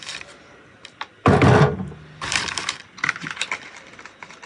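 Packaging and small items being handled as they are pulled out of a padded mailer. There is a thump with rustling about one and a half seconds in, a shorter rustle a second later, then a run of light clicks and taps.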